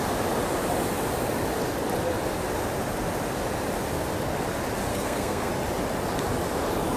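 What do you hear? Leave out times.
River in flood after a storm: fast, muddy floodwater rushing over rocks and rubble in a steady, unbroken rush.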